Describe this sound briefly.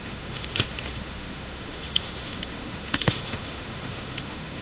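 Soft scattered clicks and scratches of Russian Blue kittens' claws pawing at a carpet-covered cat house.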